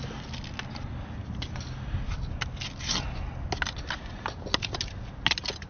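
Mussel shells clicking and scraping against rock as gloved hands pull them off oyster-crusted stones, then sharp knocks of a claw hammer working the shell-covered rocks, most of them in the second half.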